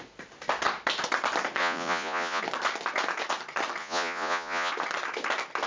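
Audience applause: a few soft claps at first, then full, dense clapping from about half a second in.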